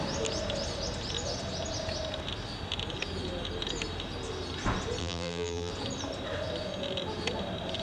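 Coppersmith barbet calling a train of short, low, repeated notes, with many high chirps from other small birds alongside.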